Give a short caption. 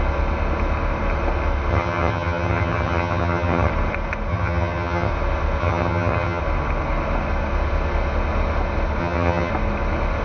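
Pipistrel Virus light aircraft's Rotax 912 four-cylinder engine and propeller running steadily, a constant drone.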